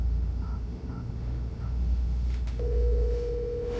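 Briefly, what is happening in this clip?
Mobile phone keypad dialing tones, a quick run of short touch-tone beeps.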